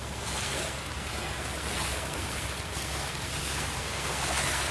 Brooklyn, NY, USA - Coney Island Creek Park
Coney Island Creek Park.
Zoom H4n
November 2016